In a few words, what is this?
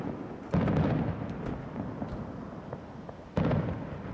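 fireworks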